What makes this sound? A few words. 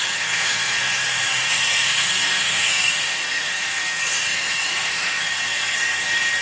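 power tool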